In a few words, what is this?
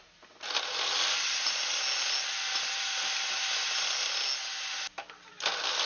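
table saw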